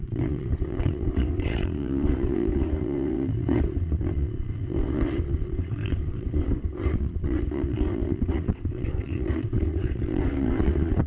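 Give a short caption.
ATV engine running under throttle, heard close up from the machine, with frequent short knocks and clatter from the chassis and suspension over the rough trail.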